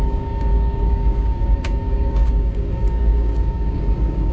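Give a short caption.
Airbus A320 cabin noise while taxiing: the engines run at taxi power, a steady whine over a heavy low rumble, with a few sharp clicks or knocks.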